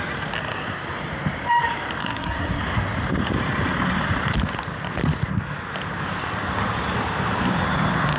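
Bicycle being ridden over a rough, rocky surface: steady road and tyre noise, a brief squeak about one and a half seconds in, and two sharp knocks a little past halfway as the bike jolts.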